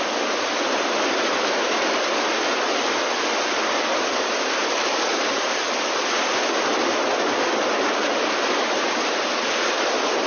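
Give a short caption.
Small waves breaking and washing up a sandy beach.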